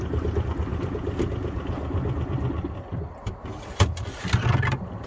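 Mercury 2.5 hp outboard running at low speed, then shut off and dying away about three seconds in. A sharp knock about four seconds in, then a few lighter knocks.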